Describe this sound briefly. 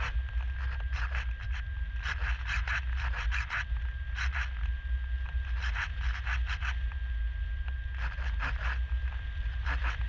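Radian Pro motor glider's brushless electric motor and propeller running with a steady whine.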